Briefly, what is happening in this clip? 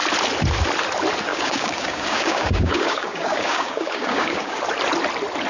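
Shallow creek water running and splashing over a stony bed, with small splashes throughout.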